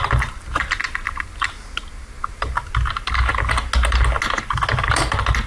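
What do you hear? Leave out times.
Typing on a computer keyboard: several bursts of quick keystrokes with short pauses between them.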